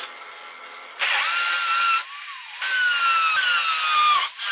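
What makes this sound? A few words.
drill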